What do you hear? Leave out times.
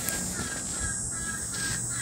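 A steady, high-pitched insect chorus carries on throughout.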